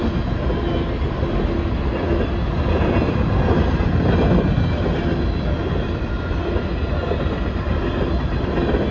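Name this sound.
freight train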